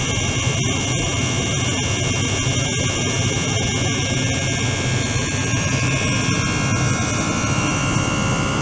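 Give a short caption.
Ultrasonic transducer running in a small water tank, giving a steady whine of several high-pitched tones over a low hum.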